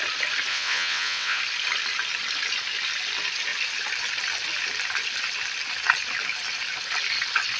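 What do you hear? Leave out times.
Flour-coated chicken pieces deep-frying in a wok of hot oil: a steady sizzle with crackling.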